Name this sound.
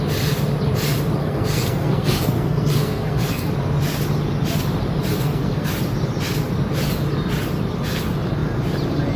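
footsteps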